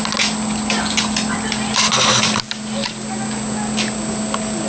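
A small dog eating dry kibble from a stainless steel bowl: a few scattered clicks and crunches, over a steady low hum.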